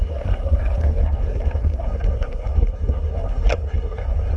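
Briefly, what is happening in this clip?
Wind buffeting the microphone of a handlebar-mounted camera on a cyclocross bike, over the rumble and small rattles of the bike riding across rough, muddy grass.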